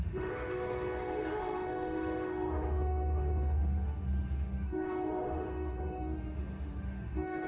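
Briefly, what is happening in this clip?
Locomotive multi-chime air horn sounding three long blasts.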